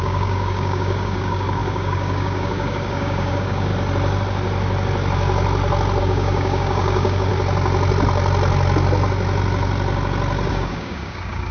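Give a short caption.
JCB 3DX backhoe loader's diesel engine running steadily under load while the front loader bucket works.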